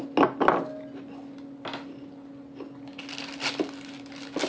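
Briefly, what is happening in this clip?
A glass beer mug clinking and knocking on a wooden table.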